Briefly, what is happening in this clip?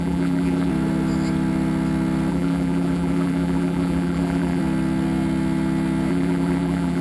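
Steady low machine hum made of several held tones, unchanging in pitch and loudness.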